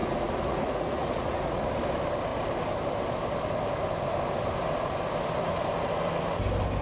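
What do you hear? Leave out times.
Gomselmash KZR-10 'Polesye Rotor' combine harvester running while cutting grain: the steady noise of its engine and threshing machinery.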